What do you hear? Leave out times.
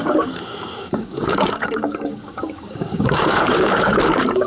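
Scuba diver exhaling through a regulator underwater.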